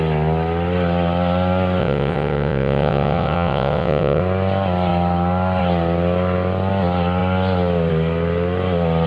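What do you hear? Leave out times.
Backpack two-stroke brush cutter with a metal blade running at high revs while cutting grass, its engine pitch wavering up and down with each side-to-side sweep as the blade takes load and frees up.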